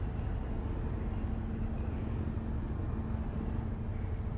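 Suzuki V-Strom motorcycle running at low speed as it rolls across a car ferry's steel deck: a steady low rumble with a constant hum under it.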